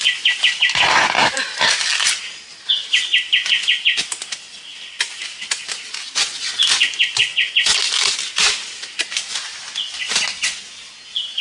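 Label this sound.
bird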